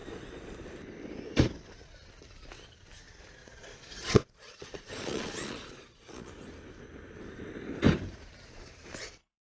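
Arrma Kraton V4 6s RC truck driving hard over dirt and gravel, its brushless motor whining up about halfway through. Three sharp impacts as the truck lands and tumbles. The sound cuts off suddenly about a second before the end.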